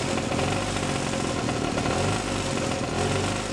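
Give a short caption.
Single-cylinder engine of a 1942 aircraft auxiliary power unit, fitted to a motorized bicycle, running steadily.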